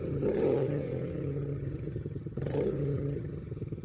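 Small Honda XR dirt bike's single-cylinder four-stroke engine running while ridden, revving up and back down near the start and again about two and a half seconds in.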